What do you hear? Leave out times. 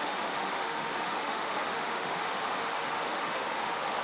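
Steady rushing noise with a low hum inside the driver's cab of an articulated light-rail tram.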